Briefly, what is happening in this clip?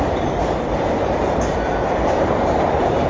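New York City subway train pulling into the station: a steady rumble of wheels on rails, growing louder as it comes in, with a whine that falls slowly in pitch as the train slows along the platform.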